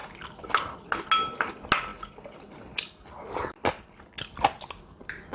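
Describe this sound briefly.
Mealtime eating sounds: chopsticks and spoons clicking against ceramic bowls and plates, with chewing.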